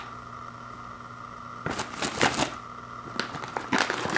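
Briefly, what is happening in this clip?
Plastic gum pouch crinkling and clicking in the hands as it is worked and torn open.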